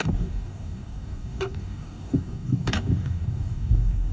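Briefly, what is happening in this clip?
Handling noise as a largemouth bass is held and turned over in a kayak.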